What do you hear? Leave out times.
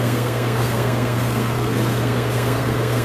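Hairbrush strokes through short wavy hair.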